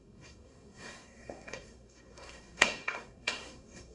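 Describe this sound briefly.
Laminated reusable shopping bag rustling and crinkling as a cat squirms and paws inside it: irregular soft scrapes and taps.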